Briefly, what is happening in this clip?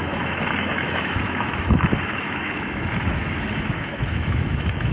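Steady outdoor background hiss with wind buffeting the microphone in a few low thumps.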